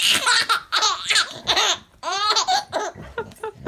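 A baby laughing, a run of high-pitched bursts of laughter one after another, with a longer one near the end.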